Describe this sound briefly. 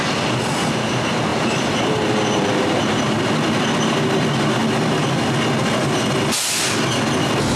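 Kurobe Gorge Railway trolley train rolling slowly through a station: a steady rumble of steel wheels on rails.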